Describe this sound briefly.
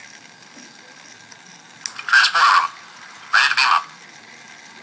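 Short recorded sound clips played through the small speaker of a Star Trek TOS communicator replica.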